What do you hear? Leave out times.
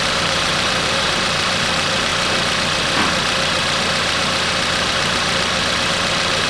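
Volkswagen Scirocco's 1.4 TSI turbocharged four-cylinder engine idling steadily after an oil and filter change.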